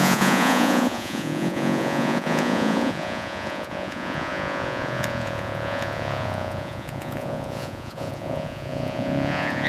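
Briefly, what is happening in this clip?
Subaru Impreza STi's turbocharged flat-four engine revving up and falling off repeatedly as the car is driven hard through tight corners, with the tyres squealing in several bursts.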